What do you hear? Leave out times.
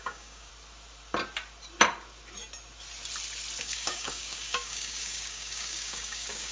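Mushrooms with garlic and ginger frying in a hot pan, stirred with a wooden spoon: a few knocks of utensils on the pan.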